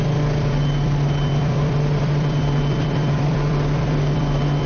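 Quest Kodiak's PT6A turboprop engine and propeller at full takeoff power, just after rotation: a steady, even drone with a strong low hum that holds one pitch.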